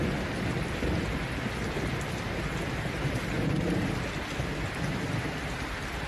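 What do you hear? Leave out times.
Heavy rain pouring steadily onto a thatched roof.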